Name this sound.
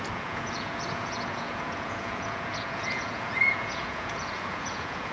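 birds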